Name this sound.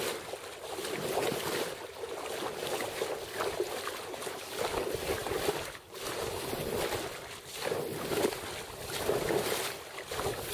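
wind and water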